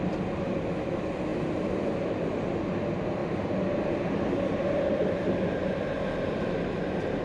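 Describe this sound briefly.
Y500-series electric commuter train running through a subway tunnel, heard inside the car next to the gangway between cars: a loud, steady rumble of wheels and running gear with a held hum in it.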